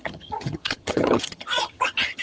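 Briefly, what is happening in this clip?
Steel ladle stirring a thick rajma masala in an aluminium pressure cooker, clinking and scraping against the pot in many short knocks.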